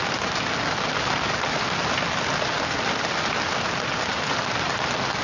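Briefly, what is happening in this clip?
Steady rain falling: an even hiss of rain with many small drop ticks mixed in, holding at the same level throughout.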